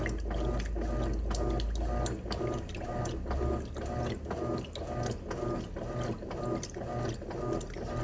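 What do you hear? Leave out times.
Electrolux 8.5 kg top-loading washing machine running its wash cycle, water sloshing in the tub in a steady, repeating rhythm as the agitator works back and forth.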